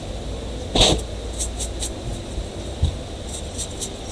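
Two short, sharp puffs of air, about a second apart, blown through a laptop heatsink and fan assembly to clear dust out of it, with faint small handling clicks after them.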